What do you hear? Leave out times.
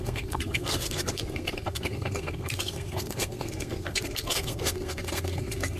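Close-miked chewing and wet mouth sounds of a person eating chicken curry and rice by hand: many short, sharp clicks and smacks. Fingers squish and mix oily curry into the rice on the plate. A faint steady hum sits underneath.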